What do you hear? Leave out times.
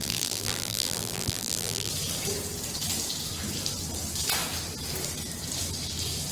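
Water spraying onto a soaked oriental rug during the rinse: a steady, hissing spatter.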